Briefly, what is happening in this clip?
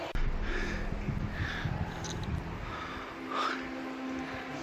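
Shallow water running steadily over stones in a narrow stone channel.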